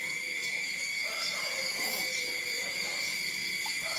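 Steady, high-pitched chirring of insects, unbroken throughout, with a few faint, short squeaks from the nursing newborn puppies.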